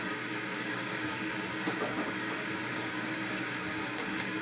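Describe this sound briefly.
Power-vent water heater's exhaust blower running out of its 3-inch side-wall vent with no suppressor fitted: a steady drone made of several steady tones, the unsilenced exhaust noise the owner finds far too loud. A few light clicks and taps come from the vent's PVC elbow being handled.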